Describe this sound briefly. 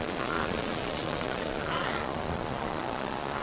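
Ocean surf washing steadily, with a few short bird calls over it.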